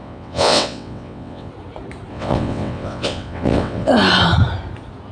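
A woman's breathy vocal sounds: a short sharp burst of breath, a few light clicks, then a loud breathy outburst falling in pitch.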